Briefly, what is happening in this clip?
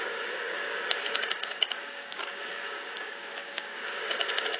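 Kitchen knife dicing raw potatoes on a wooden cutting board.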